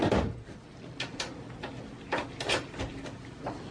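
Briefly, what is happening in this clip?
Sheet-metal side cover of a Dell OptiPlex small form factor case being set on the chassis and slid shut.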